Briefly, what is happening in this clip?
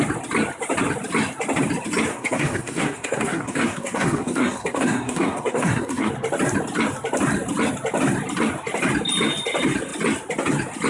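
Automatic soft loop and patch handle bag making machine running.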